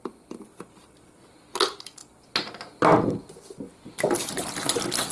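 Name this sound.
pouring liquid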